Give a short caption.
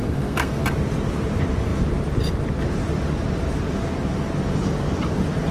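Steady low rumble of strong typhoon wind buffeting the microphone, with a few faint clicks of cats eating from metal dishes.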